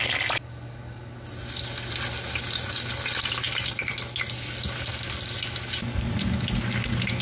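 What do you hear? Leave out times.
Breaded pork cutlets (cheese tonkatsu) shallow-frying in hot oil, a dense steady crackle and sizzle.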